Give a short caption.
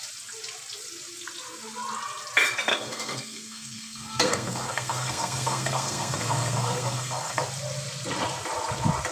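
Chopped onions sizzling in hot oil in a steel kadai, stirred with a steel ladle that scrapes through the frying and knocks against the pan a few times.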